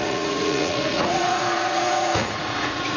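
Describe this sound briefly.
1989 Cincinnati 135-ton hydraulic press brake running, with the steady hum and whine of its hydraulic pump.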